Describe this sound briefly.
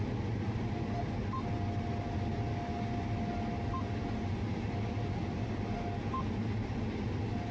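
John Deere S660 combine harvester running under load as it harvests standing corn, heard from inside the cab.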